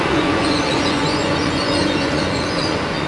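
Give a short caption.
Softrans Hyperion electric multiple unit pulling away along the platform: a steady electric whine from its traction drive over running noise, fading as it draws off.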